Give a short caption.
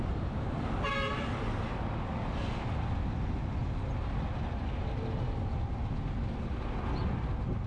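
Steady rumble of a vehicle travelling along a town road.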